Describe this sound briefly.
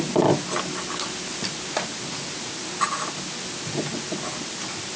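Small plastic toys being handled.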